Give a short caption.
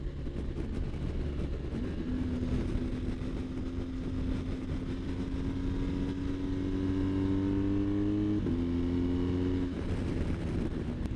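BMW R1250 GS boxer-twin engine running under way, heard from the rider's seat over a steady rush of wind and road.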